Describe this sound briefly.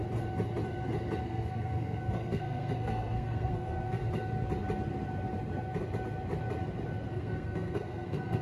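JR 205 series electric commuter train passing close by, its wheels clattering over the rail joints with a steady rumble.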